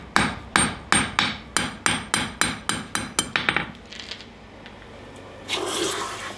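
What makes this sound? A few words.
hammer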